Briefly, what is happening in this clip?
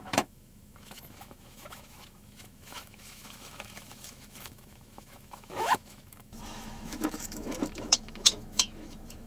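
Camping gear being handled in a small space: rustling of fabric bags with scattered clicks, clinks and knocks of small items being moved and set down.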